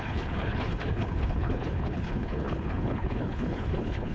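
Wind buffeting the microphone in a steady rumble, over water splashing as a fishing net is hauled up over the side of a boat.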